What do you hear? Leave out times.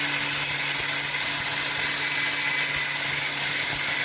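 Angle grinder with a 6 mm grinding disc sharpening a steel rebar-cutter blade to a 25-degree bevel: a steady grinding rush over the motor's hum.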